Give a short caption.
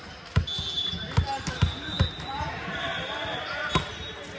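Echoing sports-hall din of a volleyball game: overlapping shouts and voices of players and spectators, sharp thuds of volleyballs being hit and bouncing on the floor, and short high squeaks of sneakers on the hardwood court.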